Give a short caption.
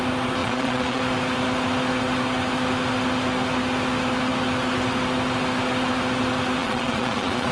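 A vacuum running steadily, drawing air through a corrugated hose whose nozzle sits at the entrance of a bald-faced hornet nest to suck up the hornets. It makes a constant hum under an even rush of airflow.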